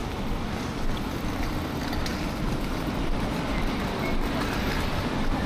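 Road traffic on a city street: a steady rush of passing vehicles with a low rumble.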